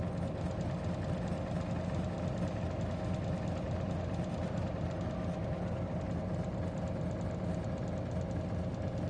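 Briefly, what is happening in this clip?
Steady low rumble of idling engines in a traffic jam of motorcycles, cars and a bus, with a constant hum over it.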